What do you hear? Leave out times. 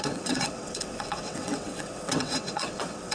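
Irregular small clicks and taps of pliers and a soldering iron tip against metal pin stubs and the circuit board as the leftover pins of a cut-out chip are heated and pulled out one by one.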